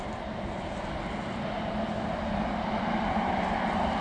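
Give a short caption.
Boeing 777's twin GE90 turbofans running at taxi thrust as the airliner turns on the runway: a steady jet roar with a whine that grows louder as the engines swing round to face the listener.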